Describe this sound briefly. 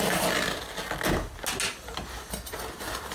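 A knife cutting and scraping at a suede sneaker, with hands handling the shoe and its laces: scattered irregular clicks, scrapes and rustles with short pauses between them.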